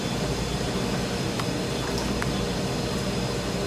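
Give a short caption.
Steady whirring fan noise with a low hum.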